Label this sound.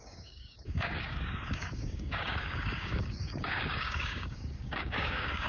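gravel crunching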